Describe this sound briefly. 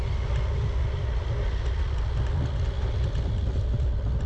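Steady low wind rumble across the microphone, with road noise from a moving bicycle.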